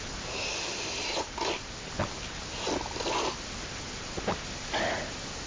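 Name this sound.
noise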